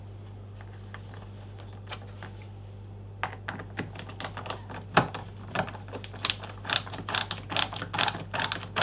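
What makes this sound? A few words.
ratcheting screwdriver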